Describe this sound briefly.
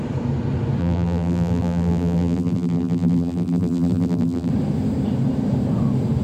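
Interior running noise of a Toei Oedo Line 12-000 series linear-motor subway car travelling through the tunnel: a steady, loud rumble of wheels and running gear.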